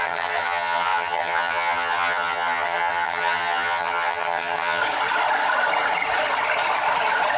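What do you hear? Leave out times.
Rocky stream rushing and splashing over boulders in small cascades: a steady, dense, crackling wash of water with no pauses.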